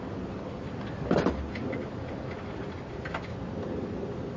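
Pliers working a small standoff screw loose on the steel chassis of an HP ProCurve 4108gl switch: a quick run of three clicks about a second in, with a few faint ticks of the tool around it.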